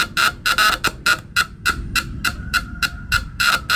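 Homemade fish shocker's vibrating platinum contact breaker buzzing as it drives the coil, crackling in uneven bursts about four to five times a second. The current is strong and the points are sparking.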